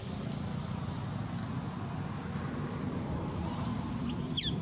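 A steady low hum, like a motor running, throughout. About four and a half seconds in comes one brief high squeak that sweeps quickly down in pitch.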